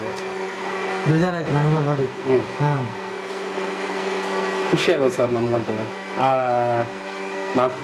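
Men's voices talking in short phrases over a steady electric motor hum that runs without a break.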